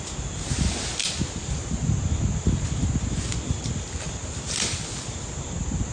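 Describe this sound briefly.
Footsteps scuffing and trampling through dry leaf litter on a forest floor, irregular crunching and rustling of leaves throughout.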